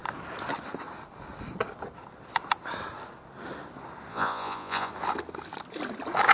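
Hands handling wet gear on a wooden deck: scattered clicks, knocks and scrapes, the loudest knock about two-thirds of the way through.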